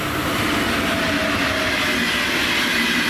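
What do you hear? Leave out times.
ÖBB Class 1116 Taurus electric locomotive and a long double Railjet passenger train passing.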